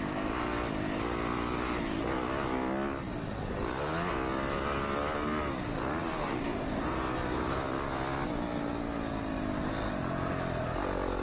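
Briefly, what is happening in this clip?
Yamaha YZ250F's four-stroke single-cylinder engine being ridden hard, revving up and falling back over and over as the throttle is opened and closed through the track's sections.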